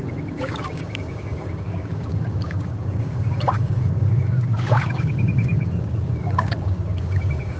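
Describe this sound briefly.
Underwater ambience picked up by the camera underwater: a steady low rush of water with bubbling and scattered sharp clicks.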